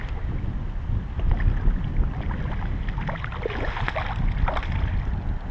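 A hooked trout thrashing and splashing at the surface close by, with a cluster of splashes about three to five seconds in, over a steady low rumble of wind and moving water.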